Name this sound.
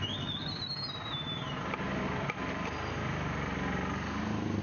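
traffic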